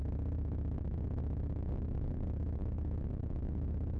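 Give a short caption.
Kawasaki Vulcan 1600 Nomad's V-twin engine running steadily under way, heard on board as a loud, deep, even throb.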